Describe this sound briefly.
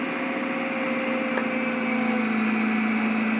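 Komatsu excavator's diesel engine running at a steady pitch.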